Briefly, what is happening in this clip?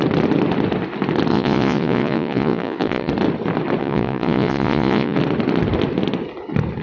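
Aerial fireworks display.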